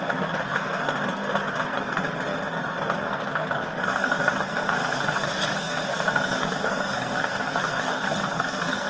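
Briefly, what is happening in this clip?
Minced garlic sizzling in hot oil in a stainless steel wok, over a steady mechanical hum.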